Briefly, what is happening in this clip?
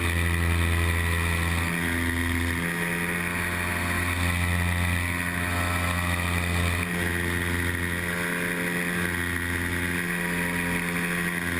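Nirvana Rodeo paramotor engine and propeller running in flight.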